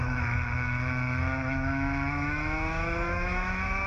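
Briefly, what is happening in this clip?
A TAG two-stroke kart engine heard from the kart itself, revs climbing steadily.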